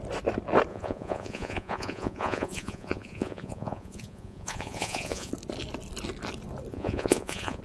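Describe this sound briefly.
Close-miked eating: crisp crunching bites into sauced Korean fried chicken and chewing, with many sharp crackles of the coating throughout.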